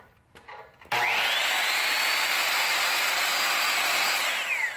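Ryobi 10-inch sliding miter saw switched on about a second in. The motor spins up with a rising whine, runs steadily for about three seconds, then is released, and the blade coasts down with a falling whine. It is a test run of the saw with its newly replaced handle, and it runs as it should.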